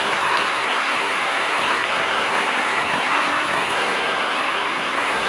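Steady hiss of running water, even throughout, with a few faint ticks.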